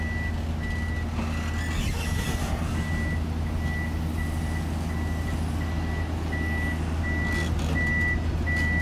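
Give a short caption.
Komatsu PC200-8 crawler excavator's diesel engine running steadily as it tracks backward down a truck's loading ramps.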